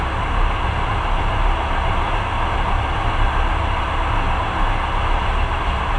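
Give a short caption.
Passenger train running steadily, heard from inside the carriage: a continuous low rumble under a steady rushing noise.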